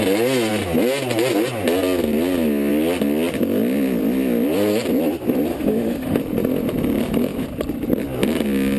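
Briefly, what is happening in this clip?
Yamaha YZ250 two-stroke dirt bike engine, heard from the bike itself.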